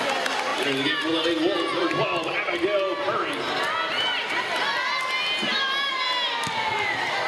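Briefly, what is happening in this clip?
Volleyball match sounds in a gym: the ball being struck and bouncing on the hardwood court at intervals, over a constant chatter of players' and spectators' voices.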